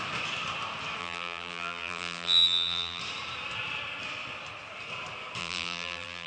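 Echoing gym during volleyball play: a hubbub of players' voices, scattered thuds of balls being hit and bouncing, and one short high whistle blast about two seconds in.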